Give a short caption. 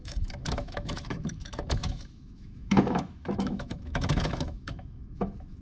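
Hand screwdriver turning out a flathead screw that holds a circuit breaker in a metal power assembly: a run of small metallic clicks and scrapes.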